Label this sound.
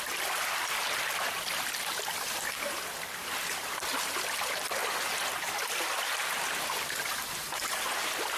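colouring on paper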